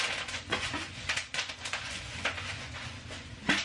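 Cookware being handled: pots and lids clinking and knocking, with plastic wrapping rustling. It comes as a run of sharp knocks, with the loudest knock a little before the end.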